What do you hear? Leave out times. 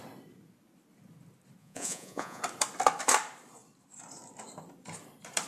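Hard plastic parts of a scooter's instrument cluster being handled and fitted together: irregular clatter, knocks and clicks.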